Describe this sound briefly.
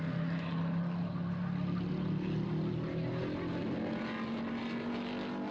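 Engines of several racing pickup trucks running hard together, their pitch rising and falling over and over as they accelerate down the straights and lift for the turns.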